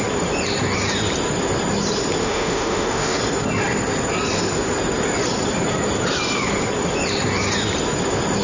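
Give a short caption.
Steady, unbroken high-pitched drone of an insect chorus.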